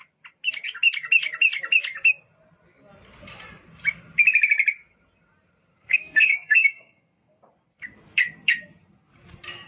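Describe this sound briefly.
Female yellow-vented bulbul calling in repeated bursts of rapid chattering trills, with short sharp chirps between them. These are the in-heat 'ngerol' calls a female gives to draw a male.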